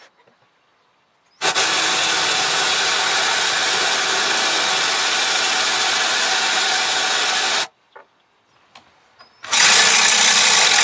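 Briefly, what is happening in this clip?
Power drill running steadily, spinning a reel mower's cutting cylinder in reverse so that the blades lap against the bed knife to sharpen them.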